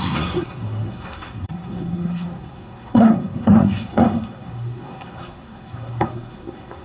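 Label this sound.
cooking pot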